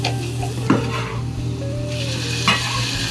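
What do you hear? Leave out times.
Onions and garlic sizzling as they sauté in a hot saucepan, with a few sharp taps in between.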